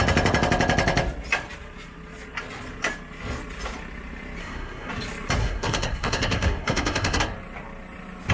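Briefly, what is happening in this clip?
JCB hydraulic breaker on a backhoe loader hammering a concrete bridge deck in bursts of rapid blows.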